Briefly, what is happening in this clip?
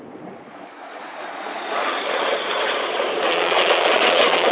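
Jet engine noise from a formation of four BAE Hawk T1 jets flying past.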